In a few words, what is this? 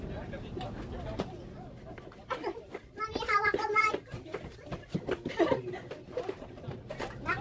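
child voice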